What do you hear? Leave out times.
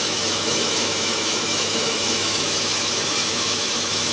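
Sandblaster nozzle hissing steadily as it blasts abrasive onto York stone through a rubber resist stencil, deep-engraving the stone, with a steady low hum underneath.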